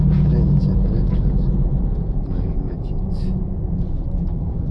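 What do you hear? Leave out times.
Continuous rumble of a vehicle driving through city traffic, heard from inside, with a faint steady whine over it.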